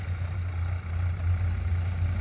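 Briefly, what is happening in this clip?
A steady low rumble that wavers slightly in strength, with a faint hiss above it.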